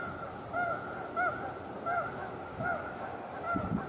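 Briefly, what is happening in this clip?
A flock of geese honking, many short calls repeating and overlapping.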